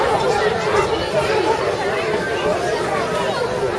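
Several people's voices chattering at once, overlapping and unintelligible, with no single speaker standing out.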